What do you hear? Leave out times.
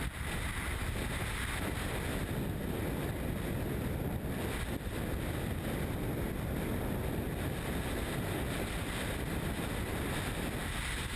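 BMW R1150 GS's boxer-twin engine running at steady cruising speed under rushing wind on the camera's microphone, a dense, steady noise.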